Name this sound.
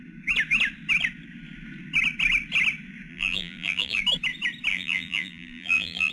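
bird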